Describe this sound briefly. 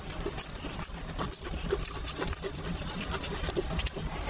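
Close-up chewing and wet mouth clicks of someone eating a rolled thin pancake wrap, with irregular small crackles and clicks over a low steady hum.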